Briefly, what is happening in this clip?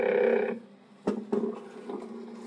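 Motorized film-loop rig, a tape-player drive feeding a hand-drawn loop through an analog projector, running with a steady hum.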